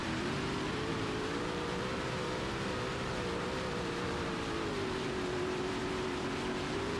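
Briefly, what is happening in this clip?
Super modified two-wheel-drive pulling truck's engine at full throttle under load.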